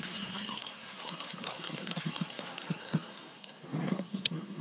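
Light, irregular clicks and taps from a baitcasting rod and reel being handled, with one sharper click about four and a half seconds in.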